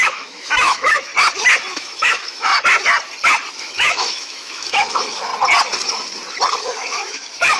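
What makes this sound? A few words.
dog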